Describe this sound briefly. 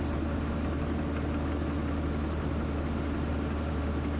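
Diesel engine of heavy earthmoving equipment running steadily and loudly at a constant speed, a deep even hum with no change in pitch.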